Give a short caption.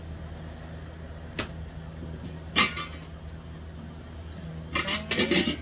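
Gloved hands working at a sandwich station: a few sharp clicks and knocks.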